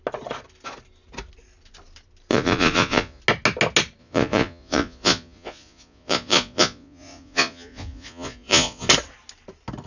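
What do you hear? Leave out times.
Cordless nail gun firing nails into pine shelf boards.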